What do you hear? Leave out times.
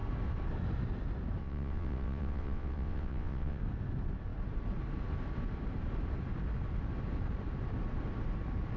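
Triumph Street Triple 765 RS motorcycle cruising at a steady speed, its three-cylinder engine running under a loud, steady low rush of wind buffeting the onboard microphone, with a faint steady whine.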